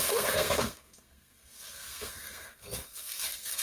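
Tissue paper rustling and crinkling in a cardboard shoe box as it is pulled back from a new pair of sneakers, loudest in the first second, with a couple of light knocks about halfway.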